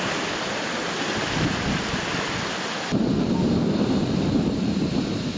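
Steady rushing wind and sea noise on the deck of a ship under way. About three seconds in it cuts abruptly to a louder, deeper rumble of wind buffeting the microphone.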